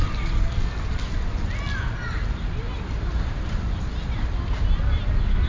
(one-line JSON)
{"title": "新勢公園, Taoyuan City - in the park", "date": "2017-02-07 15:50:00", "description": "in the park, Child, Dog barking", "latitude": "24.95", "longitude": "121.22", "altitude": "136", "timezone": "GMT+1"}